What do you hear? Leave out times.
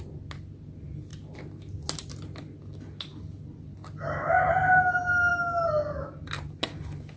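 A small cardboard drink carton being handled and its plastic cap taken off, giving scattered light clicks and taps.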